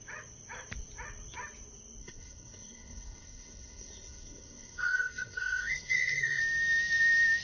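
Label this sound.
whistling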